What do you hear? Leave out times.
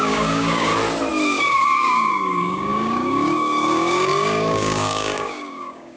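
Car doing donuts: its engine revs up and down over and over while the tyres squeal in long stretches.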